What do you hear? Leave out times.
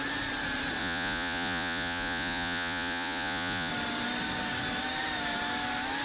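Whoop FPV quadcopter's motors and propellers whining, recorded on board.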